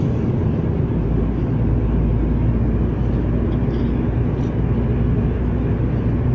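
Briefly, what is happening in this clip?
Steady low rumble of a car's road and engine noise, heard from inside the cabin.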